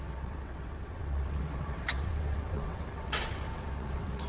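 Sharp metal clinks of a hand wrench working on the mounting bolts of a semi truck's fifth wheel: one about one and a half seconds in, another a second later, and a quick pair near the end, over a steady low hum.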